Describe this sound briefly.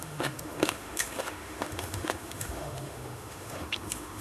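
Close-miked eating sounds: chewing of a mouthful of chicken curry and rice.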